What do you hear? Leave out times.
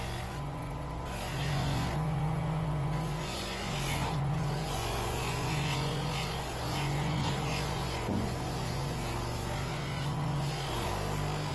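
Electric bench polishing motor running with a steady hum while an aluminium motorcycle footstep is pressed against its spinning polishing wheel, giving a rough scraping hiss that swells and fades as the part is worked.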